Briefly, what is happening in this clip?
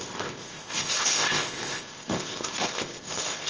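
Bubble wrap and a cardboard box being unwrapped and opened by hand.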